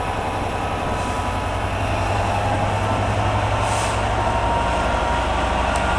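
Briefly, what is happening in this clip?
Class 67 diesel-electric locomotive's two-stroke V12 engine working steadily as it pulls away with a train of tank wagons, growing louder as it passes.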